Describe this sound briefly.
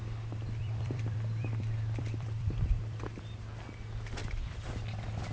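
Footsteps of a person walking, heard as irregular soft steps, over a steady low hum.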